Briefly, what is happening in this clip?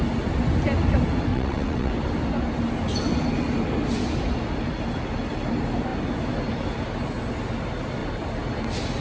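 Avanti West Coast Pendolino electric train moving slowly through a large station: a steady low rumble with a hum that gradually eases off, with a few faint clicks.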